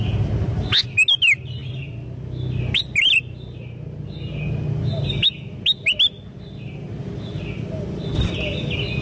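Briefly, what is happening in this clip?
Sooty-headed bulbul (kutilang) calling.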